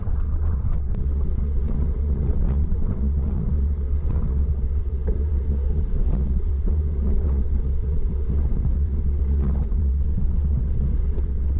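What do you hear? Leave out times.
Wind buffeting a GoPro action camera's microphone on a road bike riding at speed: a loud, steady low rumble, with scattered clicks and rattles from the bike over the road.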